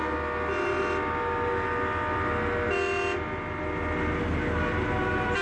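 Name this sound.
air horn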